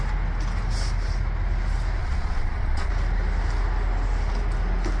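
Hino J08 7.6-litre inline-six diesel engine idling with a steady low rumble.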